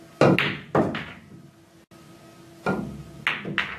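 A pool cue tip striking the cue ball, then sharp clacks of the balls colliding and knocking. A second shot near the end gives another strike and two quick clacks.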